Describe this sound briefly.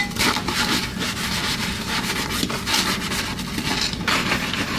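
Soapy sponge scrubbing a ceramic plate in a stainless steel sink, with a few light knocks of dishes.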